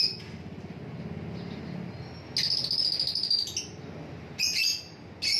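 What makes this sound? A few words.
lovebird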